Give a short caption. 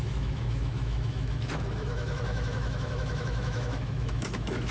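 1966 Ford F100's engine running steadily on choke shortly after a cold start.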